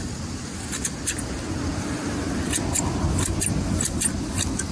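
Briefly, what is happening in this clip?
KAMAKI hand grass shears snipping lawn grass.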